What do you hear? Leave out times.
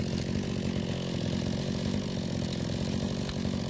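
Small air-cooled brush cutter engine running at a steady speed, its exposed flywheel spinning.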